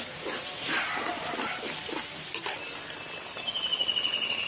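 A ladle stirring and scraping through pumpkin halwa in an aluminium kadai while the ghee and melting sugar sizzle and bubble, with one sharp clink of the ladle about halfway through.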